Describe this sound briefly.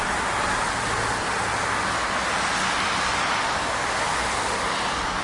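Street traffic.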